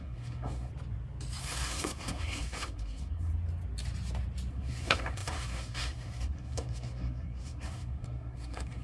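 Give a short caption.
Large paper poster pages of a softcover book being unfolded and turned by hand: irregular rustling, sliding and crinkling swishes of paper, over a low steady hum.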